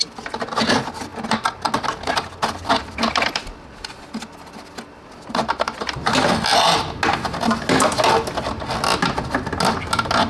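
A plastic washer-fluid fill tube and the surrounding plastic trim being handled and pushed through the engine bay by hand: irregular light clicks, taps and scraping, with a louder stretch of rubbing about six seconds in.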